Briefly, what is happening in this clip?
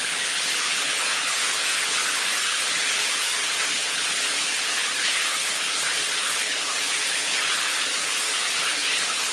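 Shower running: a steady hiss of water spraying down in a tiled shower stall, unchanging throughout.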